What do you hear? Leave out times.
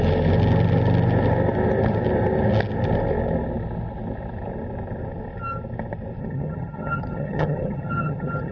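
Can-Am ATV engine running under throttle while the machine is ridden through water, with water splashing and spraying against the wheel well.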